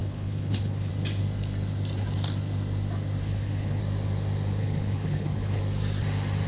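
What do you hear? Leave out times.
Steady low hum of a hot-air rework station.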